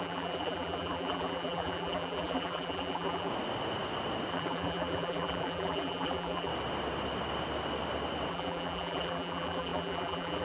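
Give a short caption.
Night-time insect chorus: a steady high-pitched insect trill with fainter, evenly pulsing chirps above it, over the even rushing of a distant river.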